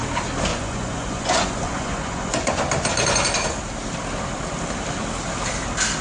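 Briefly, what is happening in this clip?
Diesel engines of JCB backhoe loaders running steadily while their arms break up a concrete house.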